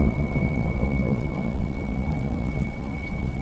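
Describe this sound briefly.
Thunderstorm-like rumbling and rain noise with a steady high-pitched tone running through it.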